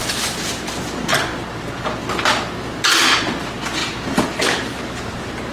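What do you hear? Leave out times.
Plastic shrink-wrap being cut and pulled off a cardboard box of trading cards, and the box opened: a series of short crinkling and scraping noises.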